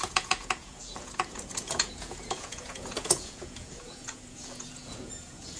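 A quick run of sharp metallic clicks and taps as the cylinder block of a Yamaha Jupiter MX engine is worked loose by hand and slid up its studs, then quieter.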